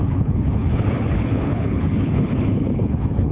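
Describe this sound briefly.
Engine of a large outrigger fishing boat running steadily under way, a steady low hum, with wind buffeting the microphone and water rushing and splashing along the hull and outriggers.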